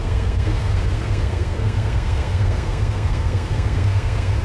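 Steady low rumble of an expedition ship under way at slow speed, its engines and machinery carrying through the deck, with a faint steady hum above it.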